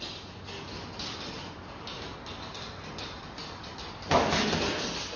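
Boxing gloves punching a chain-hung heavy bag in quick combinations: a string of short thuds and clinks, then a longer, louder burst of hits about four and a half seconds in.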